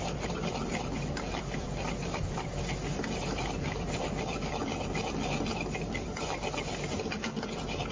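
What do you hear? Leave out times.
Steel ladle scraping and stirring mutton pieces around a steel wok in rapid, continuous strokes, over the steady rush of a high gas burner flame.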